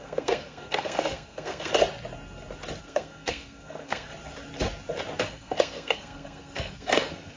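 Plastic cups and dishes clattering and knocking together in irregular, quick clicks as a capuchin monkey handles them in a plastic dish rack at a sink.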